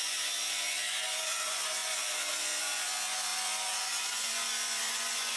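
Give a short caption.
Festool AGC 18-125 cordless brushless angle grinder cutting through an aluminum bar. The motor's whine runs continuously with a gritty hiss and wavers up and down in pitch as the wheel is pressed into the metal and eases off.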